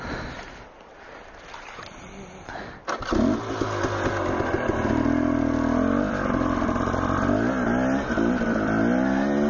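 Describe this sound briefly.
Dirt bike engine under way on a rough trail.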